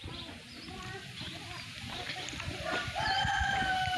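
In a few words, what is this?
rooster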